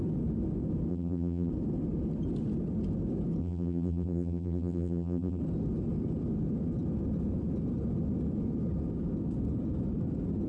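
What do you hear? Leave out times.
Airbus A320-200's jet engines at takeoff thrust, heard from inside the cabin over the wing.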